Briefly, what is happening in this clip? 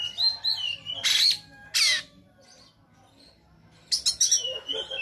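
Oriental magpie-robin singing loudly in varied phrases: fast rattling trills of repeated sharp notes, quick rising whistles and chattering calls.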